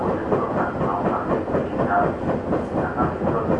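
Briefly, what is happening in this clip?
Tokyu 8500 series electric train running along the line: a steady running noise with wheels clattering rhythmically over the rail joints.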